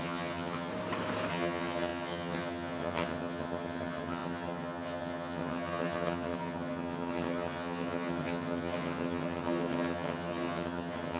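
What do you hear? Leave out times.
Heavy demolition excavator at work: its diesel engine runs steadily under load with a constant whine.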